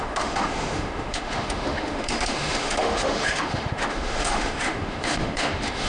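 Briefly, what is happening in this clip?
Scattered light metallic clicks and taps of a hand nut driver turning out the small screws that hold a furnace igniter's mounting bracket, along with the sheet-metal parts being handled.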